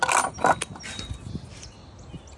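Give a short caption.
A wooden shim being split by a blade pressed into it.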